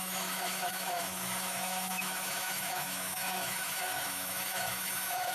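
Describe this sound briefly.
Sainsmart Genmitsu 3018 desktop CNC router running: the spindle motor hums steadily while the bit scrapes through a pine board, with brief louder bits of cutting now and then.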